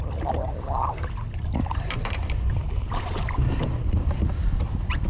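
Landing net scooping a lake trout out of the water beside a kayak: brief splashes and a run of sharp knocks and clatters as the net and fish come up onto the plastic hull, over a steady low wind rumble on the microphone.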